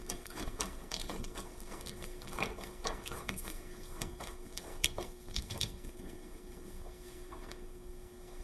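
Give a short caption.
Sheet metal screw being turned by hand through a slide-hammer cap into a padlock core: a run of small, irregular metallic clicks and scrapes, over a steady low hum.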